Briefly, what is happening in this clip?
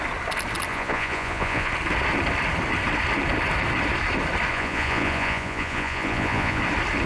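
Brown bear running and splashing through shallow water chasing salmon: a continuous rush of churned water.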